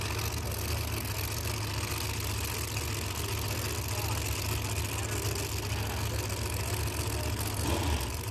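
Drag race cars' big engines idling in the lanes with a loud, steady low rumble. The rumble swells briefly about seven and a half seconds in.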